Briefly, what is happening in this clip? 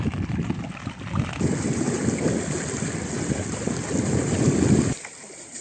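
Overflowing floodwater rushing, with a low rumble of wind on the microphone.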